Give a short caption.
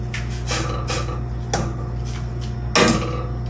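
A utensil knocking and clinking against a metal saucepan of instant ramen cooking on a gas burner.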